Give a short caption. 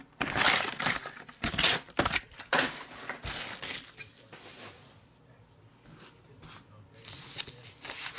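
Trading card pack wrappers torn open and crinkled.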